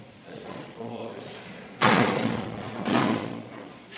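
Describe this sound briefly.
Several people's voices talking in a large room.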